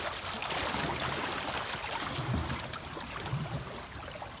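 Swift, high floodwater of a swamp river rushing and splashing around a kayak, a steady rushing noise with a few low soft bumps.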